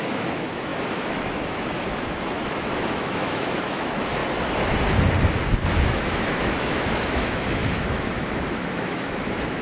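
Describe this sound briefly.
Sea surf washing steadily on the shore.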